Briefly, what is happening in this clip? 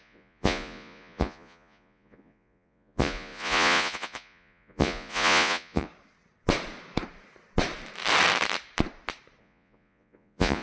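Pyromax Hydra 36-shot, 30 mm firework cake firing. Sharp reports come in quick clusters of several shots.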